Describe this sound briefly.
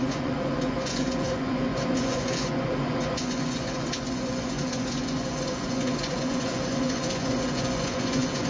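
CO2-shielded flux-cored arc welding in the vertical-up (3G) position. The arc crackles and sizzles steadily with spatter, over a steady hum.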